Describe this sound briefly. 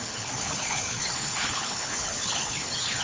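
Looped nature ambience.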